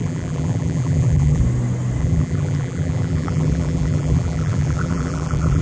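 Sydney Trains Waratah double-deck electric train standing at the platform, its onboard equipment giving off a steady low hum. A faint higher tone joins it about four and a half seconds in.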